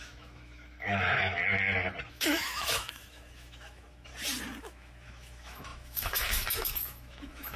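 Dog vocalizing in several short bursts while scrambling over a man on a sofa, with a cluster of clicks and scuffling about two-thirds of the way in.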